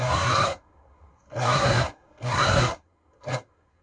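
Electric domestic sewing machine stitching a hem in four short runs, the motor speeding up and slowing down each time; the last run is brief.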